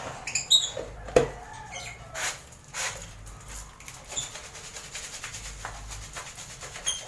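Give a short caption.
A metal spoon stirring a powdered vitamin and dextrose mix in a plastic jar, clicking and scraping rapidly against its sides.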